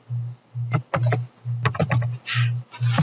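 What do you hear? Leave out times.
Computer keyboard typing in short, irregular runs of keystrokes as login details are entered.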